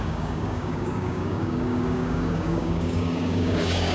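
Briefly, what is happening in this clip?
Road traffic passing close by, motorcycles among it: a string of vehicles go past one after another, each swelling and fading with a falling pitch.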